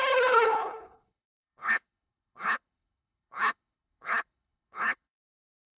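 An elephant's trumpet call, one long horn-like blast falling slightly in pitch and cutting off about half a second in. Then a mallard quacks five times, evenly spaced.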